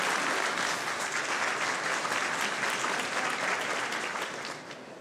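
Audience applauding in a hall, a dense patter of many hands clapping that thins out and fades near the end.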